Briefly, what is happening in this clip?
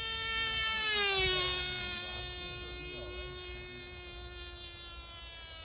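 Cox TeeDee .020 glow engine of a small model airplane, a high, thin buzz in flight.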